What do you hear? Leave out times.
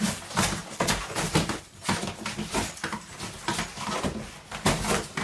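French bulldog scratching, chewing and tearing at a cardboard box from inside it: a busy, irregular run of scraping, rustling and ripping cardboard, with the dog's own noises mixed in and a few short pauses.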